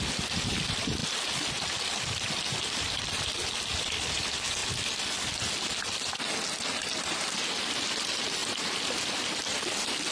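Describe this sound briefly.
Oil sizzling and crackling steadily in a hot pan as eggs fry inside rings of bitter melon.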